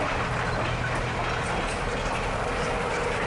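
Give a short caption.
Passenger railroad coaches rolling past on the track, their wheels and trucks giving a steady run of irregular clicks and clunks.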